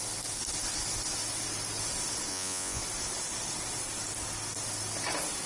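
Crushed garlic cloves frying in hot oil in a small pan: a steady sizzle.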